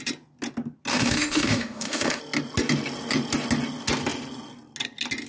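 1947 Mills QT slot machine's reel mechanism being played. A sudden dense run of clicks and clatter starts about a second in and lasts about four seconds, then a few more clicks come near the end.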